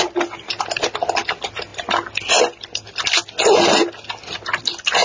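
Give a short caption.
Close-miked slurping of wide flat noodles in thick chili sauce.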